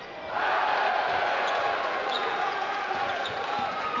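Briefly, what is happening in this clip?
Basketball game sound in a gym: the ball bouncing on the hardwood, with players' and spectators' voices echoing in the hall.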